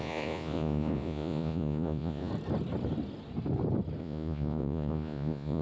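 Wind buffeting the microphone while on the move: a loud, gusty low rumble that rises and falls irregularly.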